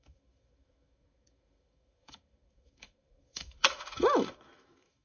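A magnetic needle minder's magnet clicking sharply against its backing a few times, the loudest two clicks close together about three and a half seconds in. Right after them comes a short hummed vocal sound that rises and falls in pitch.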